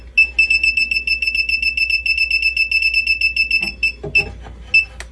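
Klein Tools ET310 circuit breaker finder receiver beeping fast, a steady string of short high beeps about nine a second, the signal that it is over the breaker carrying the transmitter's signal. After about four seconds the beeps thin out to a few scattered ones.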